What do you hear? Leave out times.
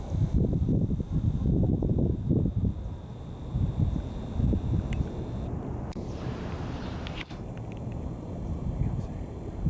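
Wind buffeting a handheld camera's microphone outdoors: an uneven low rumble that swells and drops throughout.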